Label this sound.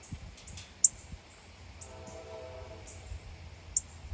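bird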